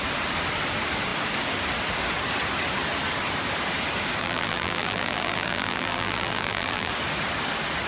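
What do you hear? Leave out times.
Heavy rain falling steadily: a dense, even hiss that does not let up.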